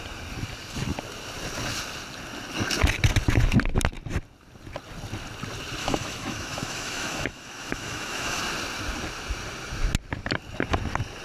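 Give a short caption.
Ocean surf washing and wind buffeting the microphone, with loud splashes and scuffs as a shark is carried down the wet beach and let go in the breaking waves.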